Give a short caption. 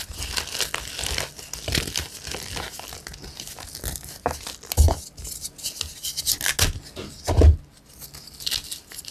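Hands crushing dyed gym chalk blocks in loose chalk powder: a dry, crackly crumbling with sharp snaps here and there as pieces break apart.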